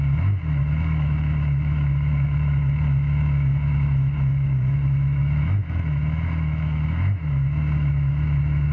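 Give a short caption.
A junior dragster's single-cylinder engine running steadily at low speed, picked up close behind it on board, as the car rolls slowly after its run.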